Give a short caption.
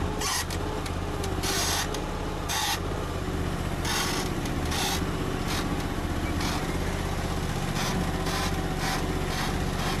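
Stand-on mini loader's V-twin engine running steadily as the loader drives with a full bucket, with about a dozen short hisses spread through.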